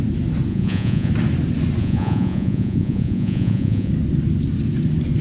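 Steady low rumble of a large drum fan running, with a few faint footsteps knocking on the gym floor about a second and a half and a second in.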